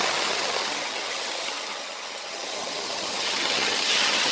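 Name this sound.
frying food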